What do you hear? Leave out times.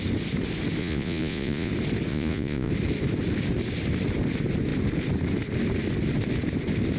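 BMW E36 M3's straight-six engine driven hard on track, its note rising and falling with throttle and gear changes, mixed with wind buffeting on the microphone.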